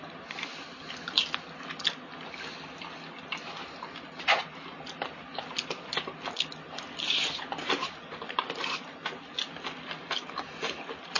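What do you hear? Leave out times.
A person chewing pasta close to the microphone: soft wet mouth sounds with many small clicks and smacks.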